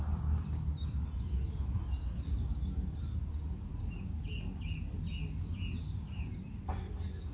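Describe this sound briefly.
Birdsong.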